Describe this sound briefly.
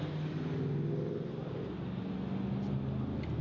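A motor vehicle engine running with a steady low hum, with voices mixed in.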